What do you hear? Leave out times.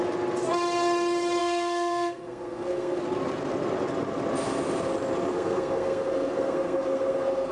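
Narrow-gauge Lxd2 diesel locomotive running along the line.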